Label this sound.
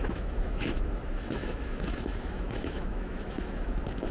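footsteps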